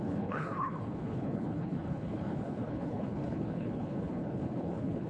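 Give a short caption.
Steady road and tyre noise inside a moving car.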